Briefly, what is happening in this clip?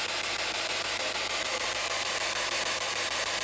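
Spirit box, a handheld radio that rapidly scans through radio frequencies, giving out a steady hiss of radio static.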